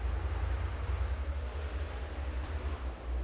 Scarborough, UK - motorcycle road racing 2012 ...
600-650cc twins practice ... Ian Watson Spring Cup ... Olivers Mount ... Scarborough ... binaural dummy head ... grey breezy day ...